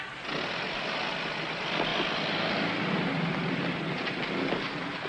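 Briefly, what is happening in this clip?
Vehicle traffic sound.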